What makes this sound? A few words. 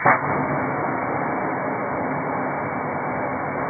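can crusher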